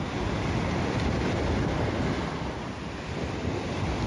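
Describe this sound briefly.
Small sea waves breaking and washing up the beach.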